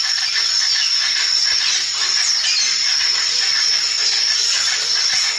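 Steady high-pitched insect drone with many short bird calls and chirps over it.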